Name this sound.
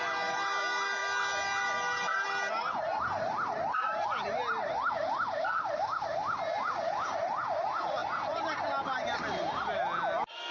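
siren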